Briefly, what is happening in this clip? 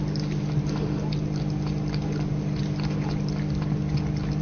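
Cat Mate pet water fountain running: its pump hums steadily and water trickles down the spout. A cat laps at the stream with faint scattered clicks.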